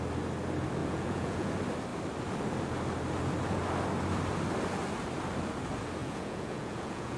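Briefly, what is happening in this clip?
Steady wind rush on a helmet-mounted camera at road speed on a Honda VTR1000 Firestorm, with the bike's V-twin engine as a low, even drone underneath.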